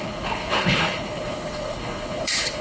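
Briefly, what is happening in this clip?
Sharp clicks from a hand-held orthodontic wire cutter snipping archwire and working against the plastic typodont.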